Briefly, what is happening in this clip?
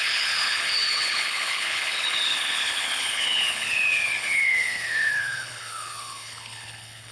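A 48 V DC universal motor run through a variac, spinning up and back down.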